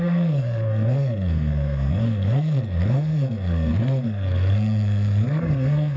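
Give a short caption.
SuperTigre nitro glow engine and air propeller of an Aquacraft R/C airboat running loud and close.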